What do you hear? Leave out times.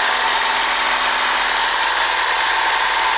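Cessna 140A's engine and propeller droning steadily in flight, heard inside the cockpit.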